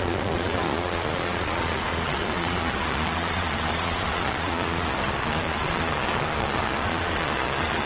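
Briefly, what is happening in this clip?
Passenger train coaches rolling past on the track, a steady rumble of wheels on the rails.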